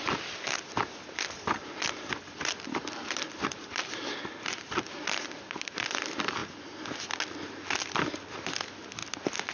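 Ice anchor, a large eye screw, being twisted by hand into lake ice: an irregular run of sharp crunching, scraping clicks, a few each second.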